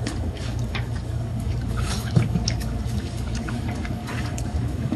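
A pug eating a birthday cake: faint wet smacking, licking and chewing sounds as it digs into the frosting.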